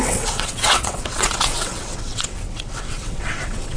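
Sheet of A4 paper being folded and creased by hand into tight concertina pleats: soft rustling with a few sharp crackles of the crease being pressed, the clearest about a second in.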